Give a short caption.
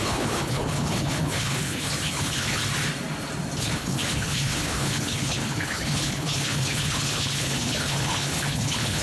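Tap water running steadily into a bathroom sink or tub as someone rinses his hair, with a few short knocks along the way.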